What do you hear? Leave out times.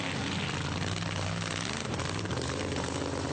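Mega mud trucks' engines revving hard on race passes through the mud pits, their pitch sweeping up and down again and again.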